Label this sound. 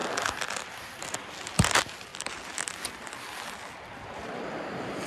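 wind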